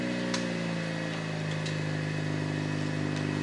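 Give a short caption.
Cold start of a 2021 Honda Civic Sport hatchback's 1.5-litre turbocharged four-cylinder through a muffler-deleted exhaust.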